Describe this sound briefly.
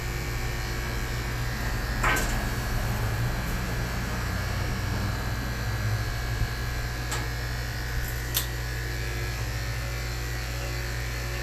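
Electric pet hair clippers running with a steady hum as they shave a dog's matted coat, with a few short clicks now and then.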